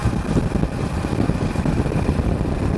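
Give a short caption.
A vehicle driving along, its engine running steadily with a low rumble.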